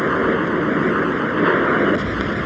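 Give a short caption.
Steady rushing wind-and-water noise with a low rumble, as heard aboard a boat under way.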